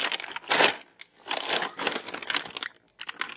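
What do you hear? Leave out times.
Chocos chocolate cereal being crushed in a meat grinder.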